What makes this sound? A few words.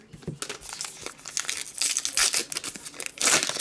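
card pack wrapper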